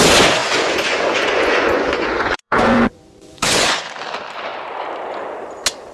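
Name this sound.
gunshot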